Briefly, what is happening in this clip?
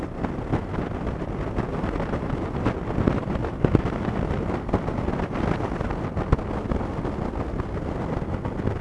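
Sport motorcycle riding at road speed, heard mostly as wind buffeting the microphone, steady, with the engine and road noise underneath.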